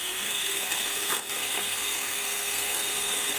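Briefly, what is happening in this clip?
Electric hand mixer whirring steadily as its beaters whisk eggs in a steel bowl.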